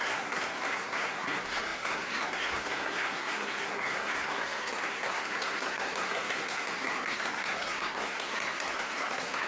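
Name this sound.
applause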